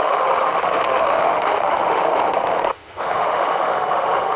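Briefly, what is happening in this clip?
Remote-control model car with a carved wooden body and wooden wheels rolling over rough asphalt: a steady rattling, scraping rush from the wheels and drive.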